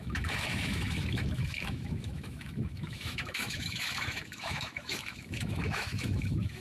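Wind buffeting the microphone and sea water lapping against the hull of an outrigger boat, with a few sharp knocks as a caught fish and fishing line are handled; the loudest knock comes about three seconds in.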